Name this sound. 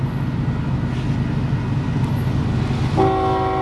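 train horn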